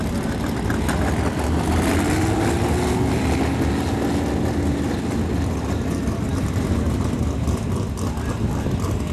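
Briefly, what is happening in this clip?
Winged dirt-track sprint car engines running and revving.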